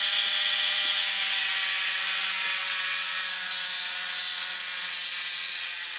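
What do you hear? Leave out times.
Small handheld electric rotary tool running steadily while drilling a pin-sized hole in the metal top of a vintage Orlik 153 petrol lighter.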